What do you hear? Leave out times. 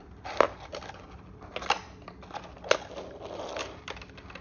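Hard plastic toys knocked together and against a wooden floor: irregular sharp clicks and knocks, some in quick clusters.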